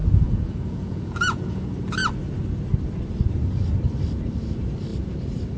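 Two short, high calls from a bird, a little under a second apart, each bending down in pitch at its end, over a steady low rumble.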